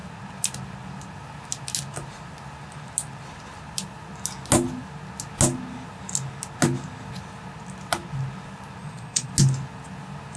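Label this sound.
plastic bricks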